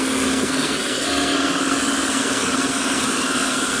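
Diesel engine of a tracked crawler tractor running steadily under load, a loud even drone with a constant low hum.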